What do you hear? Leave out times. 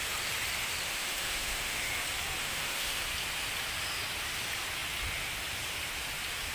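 A steady, even hiss of outdoor background noise.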